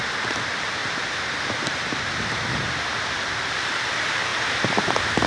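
Heavy typhoon rain pouring steadily, driven by strong wind, in a dense even hiss. A few short sharper sounds come near the end.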